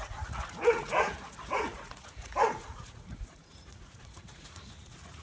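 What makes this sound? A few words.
dog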